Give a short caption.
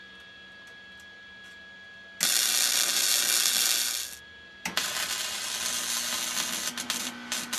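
Wire-feed (MIG) welder arc crackling as the legs are tack-welded to the propane-tank forge body.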